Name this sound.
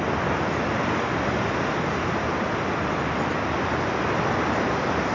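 ocean surf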